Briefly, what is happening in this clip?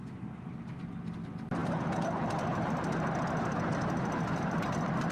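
Miniature railway locomotive's engine running steadily while the train rides along the track, with light clicks over the top.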